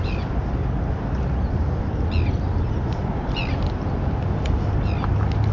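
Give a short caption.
Wind rumbling on the microphone, with a bird giving short, high, falling chirped calls several times.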